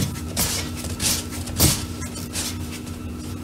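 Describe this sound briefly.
Hand pressing and tossing chicken strips in dry seasoned flour in a stainless steel bowl: soft, irregular scuffing and rustling of the flour.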